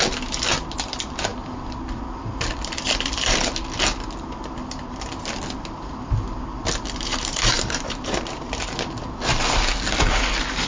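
Foil trading-card pack wrappers crinkling and tearing as packs are ripped open and handled, in several short bursts with quiet gaps between.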